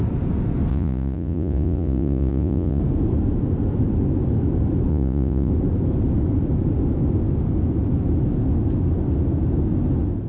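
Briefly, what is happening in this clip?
Steady low rumble of a Boeing 787-9's engines and airflow heard inside the passenger cabin.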